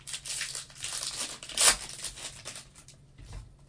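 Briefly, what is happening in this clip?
Foil wrappers of Panini Prizm football card packs being torn open and crinkled, with packs and cards handled and set down in a run of irregular rustles and taps.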